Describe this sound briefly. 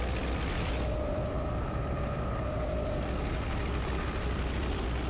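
Helicopter in flight heard from inside the open-door cabin: steady rotor and engine noise with a strong low hum, mixed with wind rushing past the doorway. A faint whine comes and goes over it.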